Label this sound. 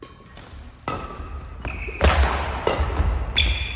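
badminton rally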